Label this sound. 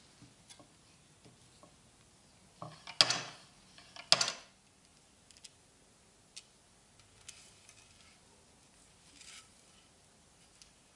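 tobacco cutter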